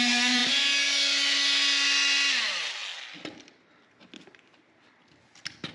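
Milwaukee cordless oscillating multi-tool running with a steady buzz that shifts slightly in pitch about a second in, then switched off and winding down with a falling pitch at around three seconds. After that come scattered light knocks and scrapes of broken drywall and wood pieces being pulled out by hand.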